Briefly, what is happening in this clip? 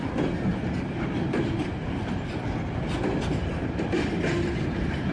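Covered sliding-wall freight wagons rolling slowly past at close range: a steady rumble of wheels on rail with a run of clicks and rattles.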